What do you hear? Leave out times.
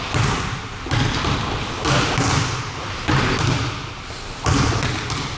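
Basketball bouncing on a hardwood gym floor: sharp, irregularly spaced bounces in a large gym.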